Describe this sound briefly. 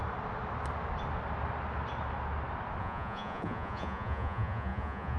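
Steady outdoor background hiss with faint, scattered bird chirps.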